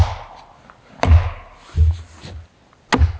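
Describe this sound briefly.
Axe chopping and splitting a dead log.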